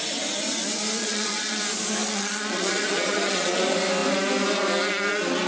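A pack of 85cc two-stroke racing motorcycles at full throttle through a bend, several engines overlapping with their pitches rising and falling as the riders accelerate.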